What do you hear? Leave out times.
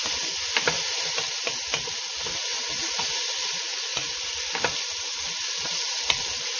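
Diced cauliflower, carrot, onion and tomato sizzling in hot oil in a pot as a wooden spatula stirs them.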